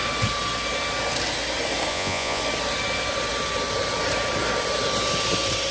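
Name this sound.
vacuum cleaner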